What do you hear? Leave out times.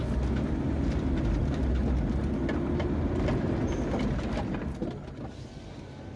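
SsangYong Rexton's engine pulling hard, heard inside the cabin, as the SUV crosses a deep muddy water hole and climbs a steep bank, with scattered knocks and rattles from the body and suspension.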